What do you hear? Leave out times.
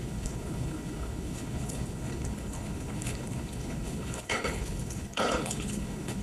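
Kitchen work: a few scattered clinks and knocks of utensils against cookware over a steady low background hum.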